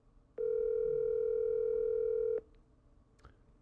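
Smartphone call ringback tone: one steady ring about two seconds long, starting about half a second in, as the outgoing call rings without being answered.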